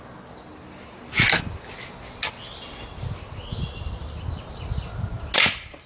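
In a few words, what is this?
air rifle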